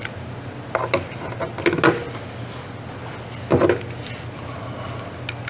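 A few scattered light clicks and knocks, the loudest a little over one and a half seconds in and another about three and a half seconds in, over a faint steady low hum.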